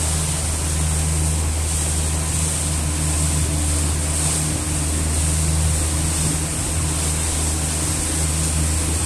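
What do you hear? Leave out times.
Speedboat under way: a steady engine drone under an even rush of wind and water past the hull.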